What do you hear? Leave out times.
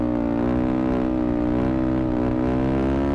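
Yamaha Mio Sporty scooter's single-cylinder four-stroke engine running while riding. Its pitch rises and falls again and again as the throttle is opened and eased.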